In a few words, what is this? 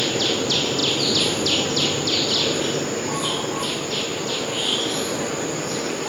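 insect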